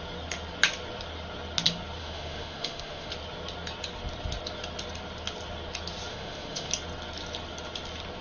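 Clear slime being poked and squeezed in a small plastic cup, making irregular faint sticky clicks and pops, with one sharper click about a second in and a pair of clicks just before two seconds.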